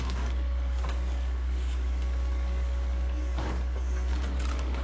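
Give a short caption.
Diesel engine of an IHI CL35 compact track loader running close by, a steady heavy drone.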